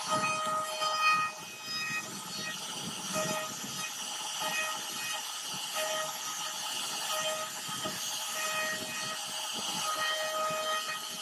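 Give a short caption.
CNC router spindle carving a relief pattern into a wooden board. A high whine swells and fades again and again as the cutter bites, over the rasping hiss of the cut.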